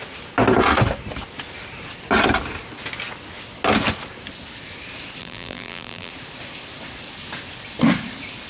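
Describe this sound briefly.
Water trickling over rocks, with footsteps crunching on stones and dry leaves.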